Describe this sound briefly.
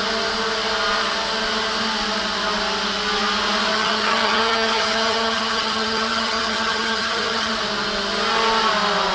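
JJRC X1 brushless quadcopter motors and propellers whirring.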